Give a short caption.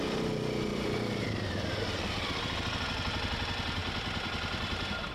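Can-Am DS 250 ATV's 250 cc four-stroke single-cylinder engine idling close up.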